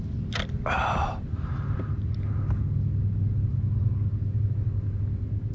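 Steady low rumble of wind on the microphone, with a sharp click and a short breathy puff about half a second in.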